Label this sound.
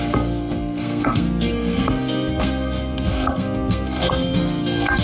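knife chopping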